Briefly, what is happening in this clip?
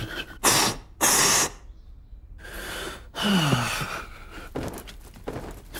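A short sharp intake of breath.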